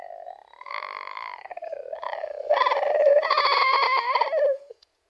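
A high-pitched human voice making wordless, wavering sounds, humming or singing to itself, louder over the second half, stopping about four and a half seconds in. A single sharp click follows near the end.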